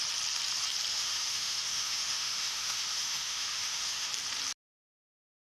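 Small whole fish coated in spice paste sizzling steadily as they fry in oil in an iron kadhai, a bright, even hiss that cuts off abruptly about a second before the end.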